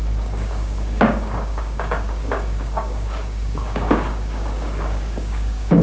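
A few scattered knocks and clunks, the loudest about a second in and near the end, over a steady low hum.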